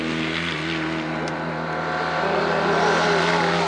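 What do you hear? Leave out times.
Rally car engines at full throttle on a tarmac special stage.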